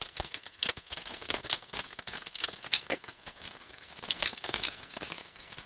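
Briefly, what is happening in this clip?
Irregular metallic clinks, scrapes and squeaks of hand tools and rubber as a truck tire is broken down off its aluminum rim.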